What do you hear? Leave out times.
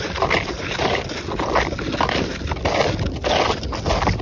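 Snowshoe footsteps crunching in snow in a steady walking rhythm, under wind buffeting the microphone.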